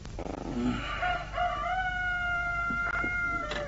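A rooster crowing once, starting about a second in: a short opening note, then a long held note that falls away at the end.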